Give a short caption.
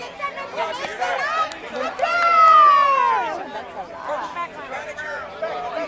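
Several people chattering and calling out at once on a playing field, mostly high-pitched voices.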